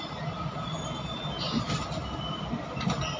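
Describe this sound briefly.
Chu-Kuang Express passenger train running at speed: a steady rumble of wheels on rail, with brief high wheel squeals and scattered sharp clicks.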